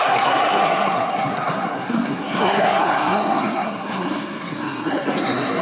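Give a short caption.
A basketball game on a wooden sports-hall court: a ball bouncing and feet on the floor, with players' unintelligible shouts echoing in the hall.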